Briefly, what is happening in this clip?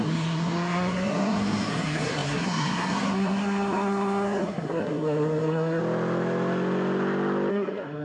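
Subaru Impreza rally car's flat-four engine driven hard, its pitch rising as it accelerates and falling again at each gear change or lift for the turns, many times over.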